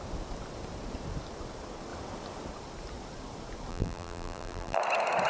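Wind buffeting the microphone as a fluctuating low rumble over a steady hiss, which cuts off sharply about four and a half seconds in.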